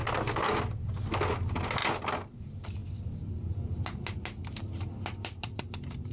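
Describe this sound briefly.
Clear plastic packaging tray crinkling and crackling as action figures are handled and pulled out of it.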